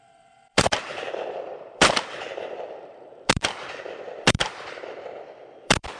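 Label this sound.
shotgun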